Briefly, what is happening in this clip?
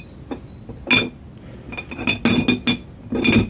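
Rusty steel horn brackets dropped one after another into a glass jar, clinking against the glass and against each other.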